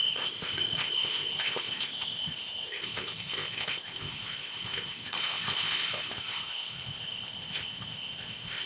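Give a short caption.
A faint, steady high-pitched insect drone, with scattered soft clicks and knocks through it.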